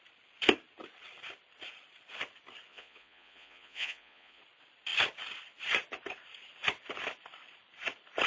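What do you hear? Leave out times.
Scattered sharp crunches and clicks, singly and in quick clusters with pauses between, like snow being stepped on or disturbed.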